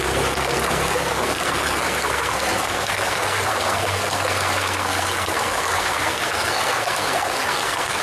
wermelskirchen, kellerstraße: eschbach - the city, the country & me: eschbach creek
the city, the country & me: may 7, 2011
Wermelskirchen, Germany, 7 May 2011, ~13:00